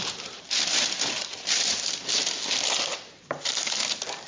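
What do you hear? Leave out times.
A large sheet of thin paper rustling and crinkling in irregular bursts as it is handled, smoothed and pressed over a wooden frame for tracing, with one sharp tap a little before the three-quarter mark.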